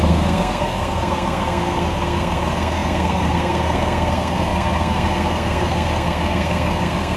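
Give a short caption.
Diesel engine of a truck-mounted hydraulic crane running steadily as it holds and swings a suspended boat.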